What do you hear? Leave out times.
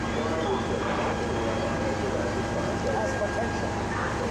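Fire apparatus engine running with a steady drone and constant whine, under indistinct voices.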